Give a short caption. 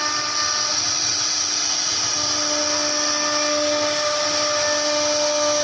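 CNC router spindle running at high speed, its bit carving a relief pattern into a wooden board. A steady high-pitched whine.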